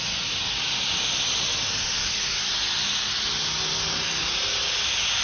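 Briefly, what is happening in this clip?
Compressed-air spray gun hissing steadily as it sprays epoxy primer.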